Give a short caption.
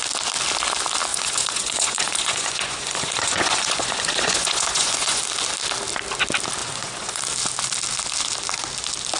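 Plastic packaging around a brush being handled close to the microphone, crinkling and crackling without pause, with many sharp crackles packed together.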